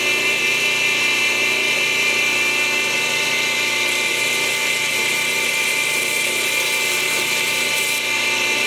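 Belt grinder switched on and running at speed, a steady high whine from its motor and sanding belt.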